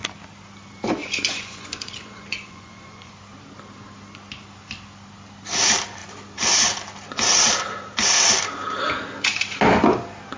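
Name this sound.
aerosol spray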